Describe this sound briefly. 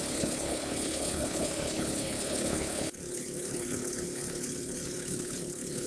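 Small petrol engine of a portable water pump running steadily while pumping out floodwater.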